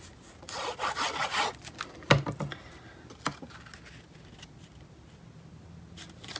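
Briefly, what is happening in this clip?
Cardstock being handled: a paper panel rubbed and slid into place on a card base, with a few soft scrapes and light taps.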